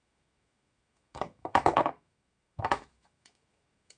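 Hand shears snipping through wooden craft sticks: a quick cluster of sharp wooden cracks about one and a half seconds in, then one more near three seconds.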